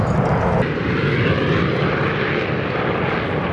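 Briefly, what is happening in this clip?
Steady roar of an F-22 Raptor's twin afterburning turbofan engines as the jet flies a tight display turn.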